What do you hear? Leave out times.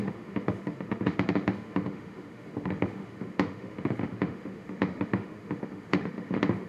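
Distant aerial fireworks display.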